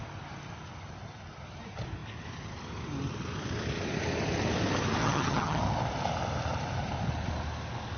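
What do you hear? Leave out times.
Street traffic: a vehicle drives past.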